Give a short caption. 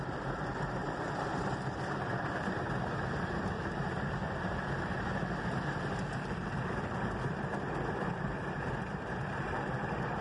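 Automatic car wash running, heard from inside the car's cabin: a steady, loud rush of machinery with water spraying over the windshield and body.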